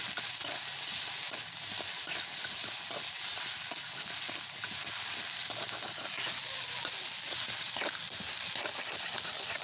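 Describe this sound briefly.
Crab pieces sizzling in hot oil in an iron wok while a metal spatula stirs and scrapes them, with many sharp clicks of the spatula against the pan.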